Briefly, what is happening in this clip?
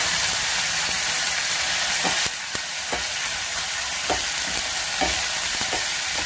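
Ginger-garlic paste sizzling in hot oil in a pan, fried until its raw smell goes, while a spoon stirs it with scattered scraping clicks against the pan.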